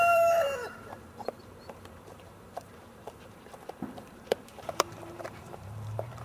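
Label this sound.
rooster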